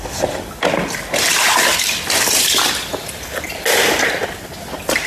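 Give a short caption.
Water splashing and sloshing in irregular spells.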